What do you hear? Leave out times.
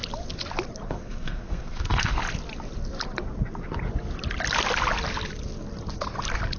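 Stand-up paddleboard paddle strokes in lake water.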